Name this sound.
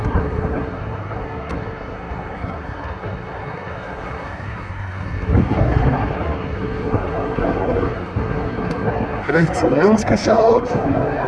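wind noise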